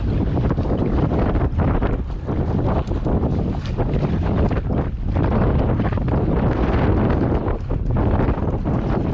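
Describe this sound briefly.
Strong wind buffeting the microphone in gusts, over choppy pond water slapping and splashing against a paddled inflatable packraft.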